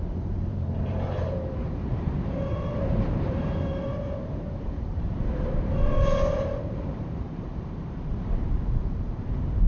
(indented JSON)
{
  "title": "Arbesbach, Arbesbach, Österreich - All along the watchtower",
  "date": "2017-07-02 18:19:00",
  "description": "A metal flag that sits on an old watchtower and mourns with the wind since forever.",
  "latitude": "48.49",
  "longitude": "14.96",
  "altitude": "894",
  "timezone": "Europe/Vienna"
}